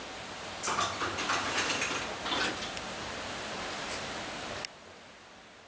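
Mechanical clattering and clicking from a DEVE hydraulic elevator's sliding doors and door mechanism, busiest about one to three seconds in. It breaks off suddenly near the end to a quieter steady background.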